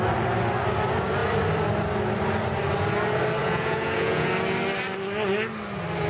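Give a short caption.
Several autocross cars racing at high revs, their engine notes overlapping and rising and falling in pitch.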